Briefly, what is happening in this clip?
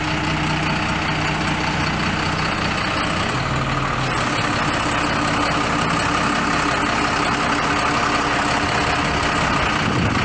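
Cummins 5.9-litre inline-six turbo diesel of a 1995 Ford F800 truck idling steadily.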